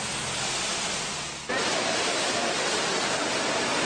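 Steady rushing noise of heavy rain and fast-flowing floodwater, with a low hum under it at first. About one and a half seconds in it cuts abruptly to a slightly louder rush of the same kind.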